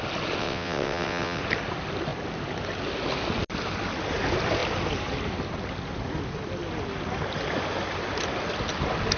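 Steady wash of sea surf and wind, with a few faint small ticks over it.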